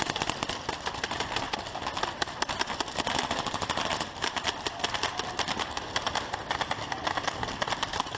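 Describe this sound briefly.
Many paintball markers firing across the field: a dense, continuous crackle of rapid pops, with players' voices mixed in.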